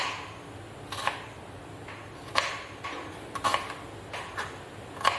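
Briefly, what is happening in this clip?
Kitchen knife chopping a small red onion on a cutting board: about a dozen sharp, irregular knocks of the blade striking the board.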